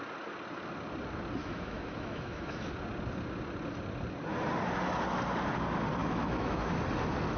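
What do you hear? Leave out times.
Police escort vehicles driving along a city street: engine and tyre noise with no siren.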